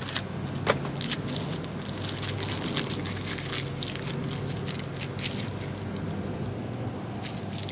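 Wrapper of a small candy crinkling and crackling in irregular snaps as fingers pick it open, over a steady low hum.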